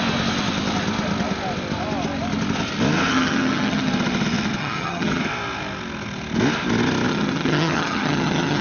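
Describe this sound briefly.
Dirt bike engines revving up and down again and again as riders work their bikes over a tyre obstacle, with spectators' voices mixed in.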